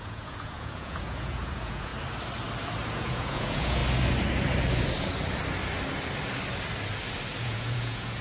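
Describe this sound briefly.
City street ambience.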